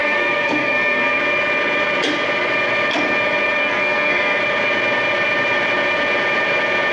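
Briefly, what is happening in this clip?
1968 Clausing Colchester 8050 geared-head engine lathe running under power: a steady whine from the motor and headstock gears at several fixed pitches.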